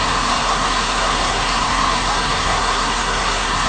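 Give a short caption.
Suzuki Liana's 1.6-litre M16A inline-four petrol engine idling steadily, with no change in speed.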